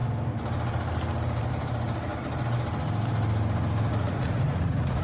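A steady low mechanical hum runs throughout, with faint crinkles of newspaper being folded by hand.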